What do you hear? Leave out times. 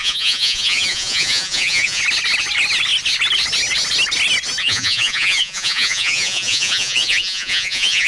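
Loud, dense chorus of sooty-headed bulbuls (kutilang) chattering and calling over one another without pause, a busy flock recording used as a bird-trapping lure.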